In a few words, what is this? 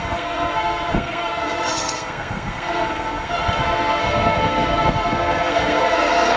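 train horn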